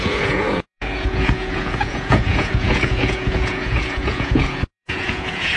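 Vacuum cleaner running with its crevice nozzle drawn over car carpet and seat upholstery, grit and debris clicking and rattling as they are sucked up the hose. The sound cuts out for a moment twice.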